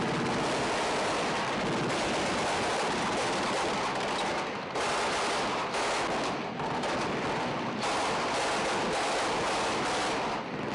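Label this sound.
gunfire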